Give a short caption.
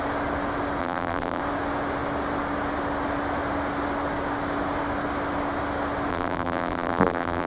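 Steady background hiss with a constant low hum, broken by a few soft knocks.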